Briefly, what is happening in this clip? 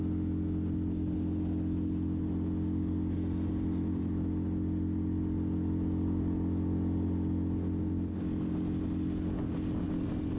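Outboard motor of a small open boat running steadily under way at a constant speed, a continuous engine hum with a steady pitch.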